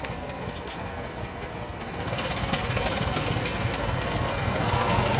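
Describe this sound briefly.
Sulzer diesel engine of a BR Class 24 locomotive running steadily with a low hum.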